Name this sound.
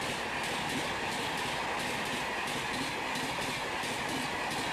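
passenger train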